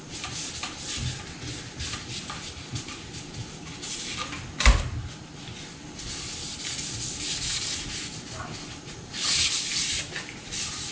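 Cloth rag rubbing and wiping along a rifle's barrel and action in soft, irregular strokes, with one sharp knock about five seconds in.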